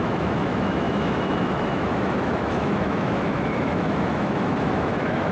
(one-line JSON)
{"title": "MetLife Building, Park Ave, New York, NY, USA - Ground floor lobby of MetLife Building", "date": "2022-04-05 23:05:00", "description": "Sounds from the spacious ground floor lobby of MetLife Building.\nRecorded at night, mostly empty, only the security guards are heard.", "latitude": "40.75", "longitude": "-73.98", "altitude": "24", "timezone": "America/New_York"}